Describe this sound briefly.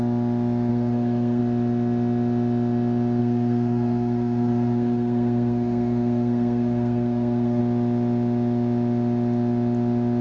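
Steady electrical hum of medium-voltage substation equipment: one low tone with a stack of evenly spaced overtones, typical of mains hum from energised switchgear and transformer.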